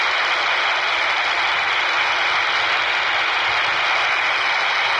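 Steady FM static hissing from a Baofeng UV-5R handheld radio's speaker, tuned to the ISS downlink on 145.800 MHz. It comes on suddenly as the station stops transmitting after an answer, leaving the receiver on an empty channel between transmissions.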